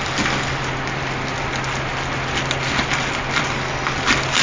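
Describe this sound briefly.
Clear plastic packaging bag crinkling and crackling as fingers pick and pull at it to tear it open.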